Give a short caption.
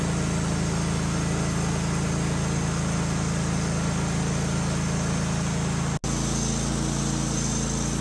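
Wood-Mizer LT15 portable band sawmill running steadily, its engine driving the band blade as the saw head is pushed through a pine log.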